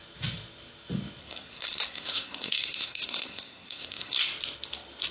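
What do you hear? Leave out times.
Fresh banana leaf crackling and rustling as it is folded by hand around a rice parcel.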